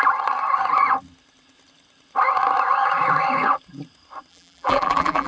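Conventional fishing reel being cranked against a hooked fish: two buzzing whirs of about a second each, with a pause between them. Near the end comes a quick run of sharp clicks.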